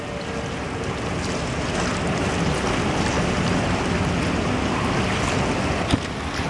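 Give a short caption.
The departing car ferry Prevelis sounds as a steady rush of churning stern wash and engine rumble, mixed with wind buffeting the microphone.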